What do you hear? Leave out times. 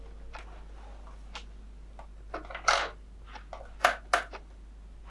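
Scattered sharp knocks, clicks and rustles of small objects being handled in a small room, about a dozen separate sounds, over a steady low hum.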